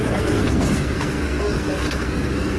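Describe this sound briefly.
A steady low vehicle rumble with indistinct voices, starting abruptly a moment in after silence.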